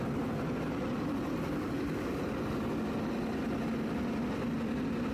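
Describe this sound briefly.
Scania R580 truck's V8 diesel engine running steadily, a loud even drone with no change in revs.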